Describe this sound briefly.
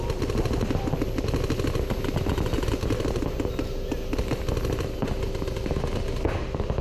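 Paintball markers firing in rapid strings of pops, several players shooting at once.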